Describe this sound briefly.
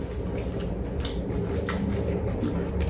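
Eating sounds at a meal: wet chewing and slurping, with a few sharp clicks of spoons and chopsticks against bowls, over a steady low hum.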